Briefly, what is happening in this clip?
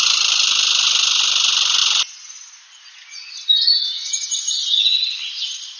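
Animal calls in sequence.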